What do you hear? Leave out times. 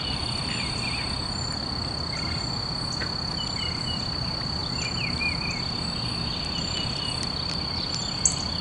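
A steady high-pitched insect trill over low background noise, with scattered short chirps and a few faint clicks.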